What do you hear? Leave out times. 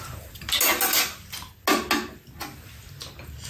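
Spoons and chopsticks clicking and scraping against ceramic soup bowls, with slurping and chewing as soup is eaten.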